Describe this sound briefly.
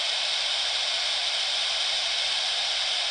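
Ham radio receiver hissing steadily with no signal on the channel: even static, with no voice after the contact has ended.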